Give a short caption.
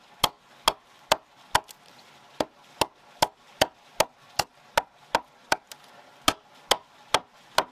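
A broad-bladed chopper hacking a notch into a round wooden log.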